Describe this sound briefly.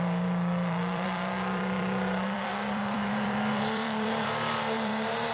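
Modified street diesel pickup's engine running hard at high revs while it drags a weight-transfer sled down the track.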